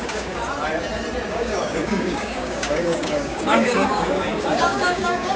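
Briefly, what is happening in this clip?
Several people talking at once, a continuous chatter of overlapping, indistinct voices.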